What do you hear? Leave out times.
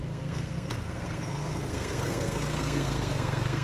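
Small motorcycle engine of a brujita, the motorbike-pushed rail cart, running steadily.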